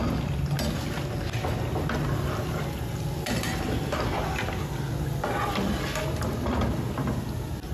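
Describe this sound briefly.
Akara bean fritters sizzling in hot oil in a frying pan, with a metal slotted spoon clinking sharply against the pan a few times as the fritters are scooped out.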